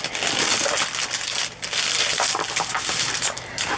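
Clear plastic film on a rolled diamond-painting canvas crinkling and rustling in irregular bursts as the canvas is unrolled and smoothed flat by hand.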